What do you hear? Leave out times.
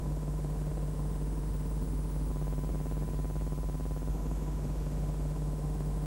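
Steady low electrical hum with an even hiss and a faint thin high tone, unchanging throughout: the background noise of a transfer of soundless archive film.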